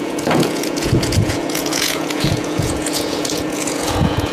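Handling noises from an old tape-wrapped steering wheel on a wooden workbench as layers of tape are worked off the rim. There is one sharp, loud rip or knock about half a second in, then scattered light knocks and crinkles over a steady low hum.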